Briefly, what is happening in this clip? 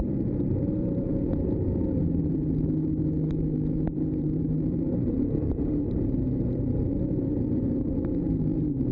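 Jet boat's engine running hard, its pitch shifting up and down with the throttle through the bends, with a few short sharp ticks.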